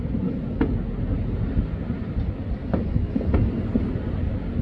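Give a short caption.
Aerial fireworks shells bursting.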